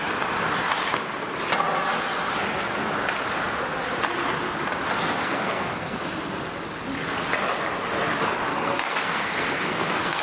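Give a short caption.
Ice hockey skates scraping and carving across the ice, with a few sharp clacks of sticks hitting pucks.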